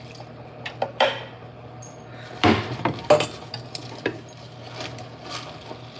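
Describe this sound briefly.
Cookware being handled: a spatula scraping meat juice out of a frying pan into a pot and stirring spinach, with sharp knocks and clinks of utensil and pans at irregular intervals.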